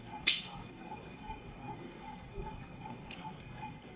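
Eating pounded yam by hand: one sharp, wet mouth smack as a morsel goes into the mouth about half a second in, then quiet chewing. A faint, regular ticking pulse, nearly three a second, runs underneath.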